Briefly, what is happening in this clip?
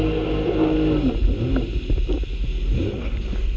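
Sea-Doo jet ski engine running at steady high revs.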